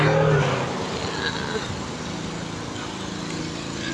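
Street traffic noise with a low, steady vehicle engine hum. A louder sound carried in from just before cuts off about half a second in, leaving the faint street sound.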